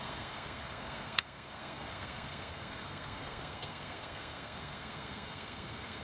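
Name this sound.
rain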